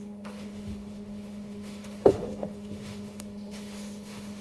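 A ceramic mug set down on a countertop with one sharp knock a little over two seconds in, and a smaller knock just after, over a steady low hum.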